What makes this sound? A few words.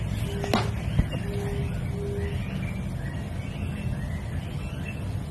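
knock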